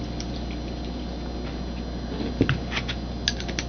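Small plastic reagent vials being handled: a scatter of faint, light clicks and taps in the second half as the capped tubes are shaken and one is set into the foam rack, over a steady low hum.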